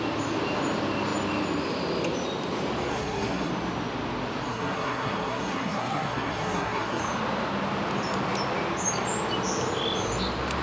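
Steady road traffic noise: a constant rumble and hiss of passing vehicles, with a few faint bird chirps over it.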